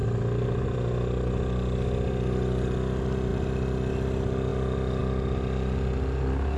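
Tiller-steered outboard motor on a small boat running at a steady cruising speed. The sound cuts off abruptly near the end.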